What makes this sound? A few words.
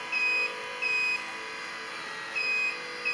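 reversing beeper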